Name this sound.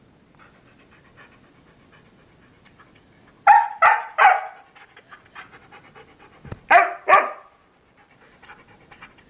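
dog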